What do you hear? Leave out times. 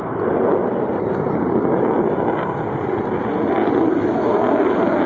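Steady jet noise from an F/A-18F Super Hornet's twin General Electric F414 turbofan engines as the jet flies a slow, high-angle-of-attack pass. Indistinct voices can be heard underneath.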